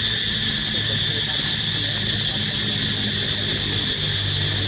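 Steady insect chorus, a continuous high shrilling, with a low steady hum underneath.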